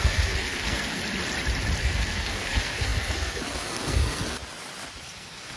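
A steady rushing hiss with wind buffeting the microphone in irregular low gusts. About four and a half seconds in, it all drops suddenly to a quieter, thinner hiss.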